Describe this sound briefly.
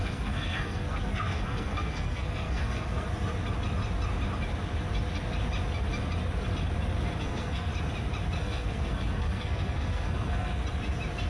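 A steady low outdoor rumble with a faint even hum over it, and a few faint short high chirps.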